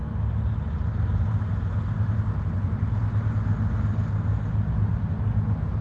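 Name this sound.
grader engine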